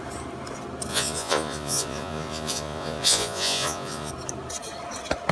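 Hands handling a plastic Weather Pack connector housing and its wires: light rustling and a few sharp plastic clicks, the sharpest about two and a half seconds in, over a steady low hum.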